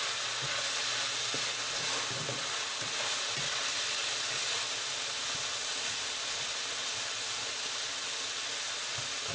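Ground-beef siopao filling with onion and garlic sizzling in a frying pan, with a steady hiss, while a utensil stirs it, making scattered light scrapes and taps against the pan.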